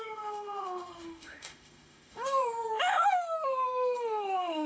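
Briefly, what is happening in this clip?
Siberian husky puppy howling: a long howl that slides down in pitch and fades.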